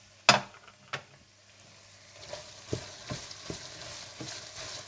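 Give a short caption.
Wooden spatula knocking and scraping against a stainless-steel pot and cutting board as sliced onions and green chillies are added to frying mince.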